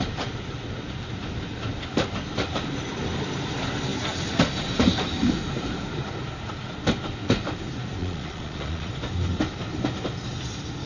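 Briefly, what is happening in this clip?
Passenger carriage running along jointed track, heard from an open carriage window: a steady rumble with irregular clickety-clack of the wheels over rail joints.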